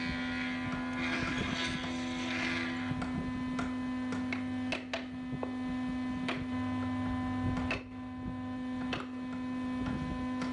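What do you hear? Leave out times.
Hand wood-carving chisel cutting a floral relief into a hardwood board.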